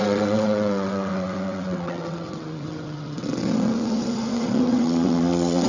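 Dirt bike engine pulling away, its pitch falling and its sound fading, then revving up again a few times in the second half as the bike accelerates into the distance.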